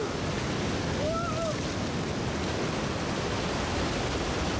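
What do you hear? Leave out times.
Ocean surf washing steadily, a loud even rush of breaking waves.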